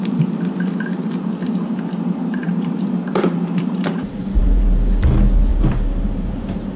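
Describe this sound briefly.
Hot water poured from a glass kettle into a pour-over coffee dripper on a stainless steel tumbler, over a steady low hum. A few clicks and knocks come through.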